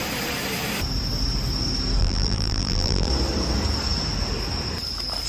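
Insects singing in one steady high-pitched note that comes in about a second in, over a low rumbling background; a brief hiss comes before it.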